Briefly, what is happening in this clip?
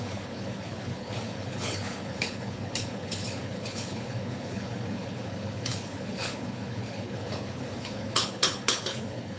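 Metal spatula scraping and clinking against a large metal kadai as chicken and potato pieces are stirred and fried down.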